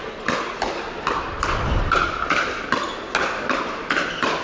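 Pickleball paddles striking the plastic ball in a fast rally at the net: a quick run of sharp pops, about three a second, trading volleys in a hands battle.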